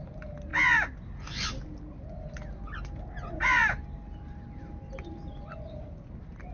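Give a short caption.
House crows cawing.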